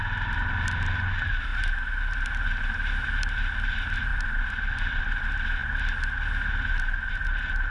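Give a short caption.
Motorcycle riding at steady speed, heard from a camera on the bike: a constant engine rumble under a steady high whine and a haze of wind and road noise, with scattered small ticks.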